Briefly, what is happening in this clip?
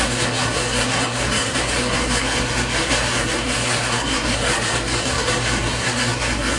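Air-conditioning unit running with a steady hum, and now and then a bite into watermelon.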